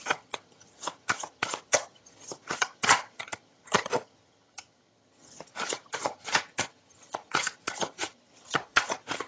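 A deck of tarot cards being shuffled by hand: a quick, irregular run of sharp papery slaps and flicks, with a short pause about halfway through.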